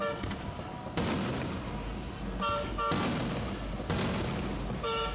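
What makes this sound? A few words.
fireworks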